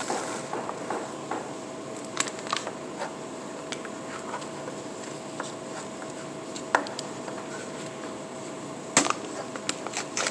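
A Pringles can being handled and opened: scattered clicks and crinkles from the cardboard tube, the plastic lid and the foil seal, with a few sharper clicks. A steady hum sits underneath.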